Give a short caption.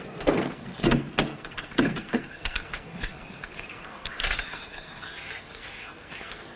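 A run of short metallic knocks and clanks, the car's rear deck lid being opened and tools handled for a tire change.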